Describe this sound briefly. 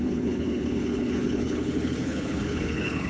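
Shelby Mustang GT350's V8 idling steadily, with a thin high whine over it that makes it sound boosted.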